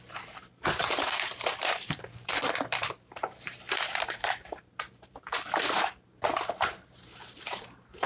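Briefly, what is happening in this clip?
Paper sandwich wrapper crinkling and rustling in irregular bursts as it is opened and the sandwich is pulled out.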